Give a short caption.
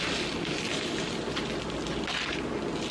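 Paper plates rustling and scraping while hands pat flour onto a thin-pounded slice of liver.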